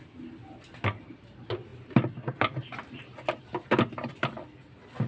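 Plastic knocks and clunks as a top-load washing machine's pulsator is fitted into the bottom of the tub and pressed onto its drive shaft: a run of sharp knocks starting about half a second in, coming thickest in the second half.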